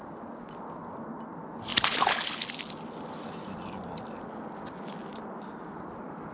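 Water splashing in an ice-fishing hole for under a second, about one and a half seconds in, as a hooked fish is reeled up on an ice rod, over a steady low hiss.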